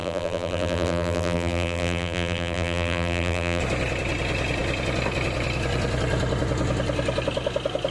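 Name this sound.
excavator engine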